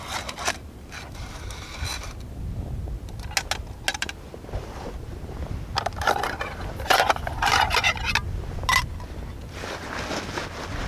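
Hard-anodised aluminium Trangia storm-cooker pot scraped and clinked into place on the stove's windshield, followed by scattered sharp clicks and then a busier run of scraping, clinking and crunching handling noises from about five and a half to eight and a half seconds in.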